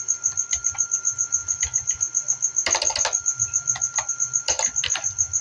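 Typing on a computer keyboard: scattered keystrokes, with a quick run of several about two and a half seconds in and another about four and a half seconds in. Under it runs a steady, high-pitched chirping pulse, about eight pulses a second.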